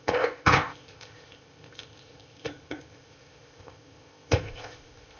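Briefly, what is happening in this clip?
Small plastic parts of a 3D printer's extruder being handled: scattered light clicks and taps of wire connectors and fan housing.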